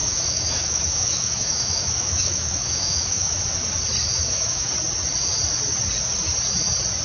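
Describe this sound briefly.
Insect chorus.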